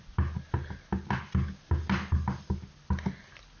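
Clear acrylic stamp block tapped repeatedly onto a foam ink pad to ink up a rubber stamp, giving a quick, slightly uneven series of light taps, about four a second.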